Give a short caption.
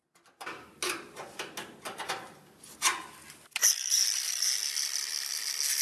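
Angle grinder with a thin cut-off wheel cutting through the rusty sheet steel of a VW Beetle's door hinge pillar, in two long runs of steady high-pitched whine that wavers as the wheel bites.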